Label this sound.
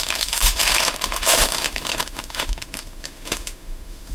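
card pack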